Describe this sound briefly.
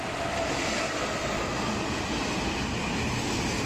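Freight train of open high-sided wagons passing through at speed on the adjacent track, with wheels clattering over the rails.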